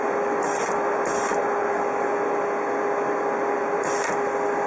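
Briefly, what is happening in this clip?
Label-marking machine running under a CO2 laser marker.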